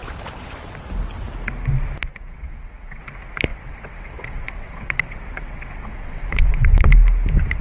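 A fishing rod and reel being worked as a hooked fish is played on a bent rod: scattered clicks and knocks from the reel and tackle. A louder low rumble swells about six and a half seconds in.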